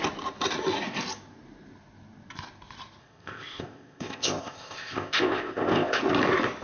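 Cardboard packaging being handled: a cardboard insert and the inner compartments of a camera box rubbing and scraping as hands lift the insert out and reach in for the packed cables and plugs. The rubbing comes in irregular spells, the longest in the second half.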